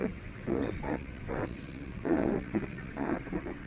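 Footsteps on a tiled stone floor at a walking pace, about two steps a second.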